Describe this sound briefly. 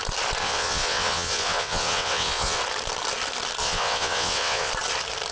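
Blood cockle shells clattering and scraping against a steel wok as they are stir-fried with two metal spatulas, a dense continuous rattle.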